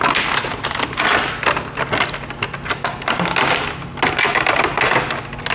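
Small objects being handled by hand: an irregular run of clicks, taps and light knocks.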